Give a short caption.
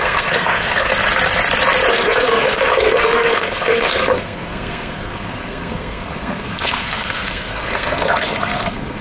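Potato water poured in a steady stream from a plastic tub into a stainless steel pot, splashing into the pot as it is decanted off the settled potato starch.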